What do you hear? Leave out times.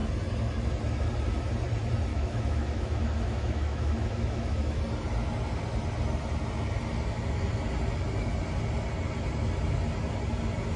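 Oil burner on a Slant/Fin Intrepid cast-iron boiler running, a steady deep rumble from the firing burner and its blower.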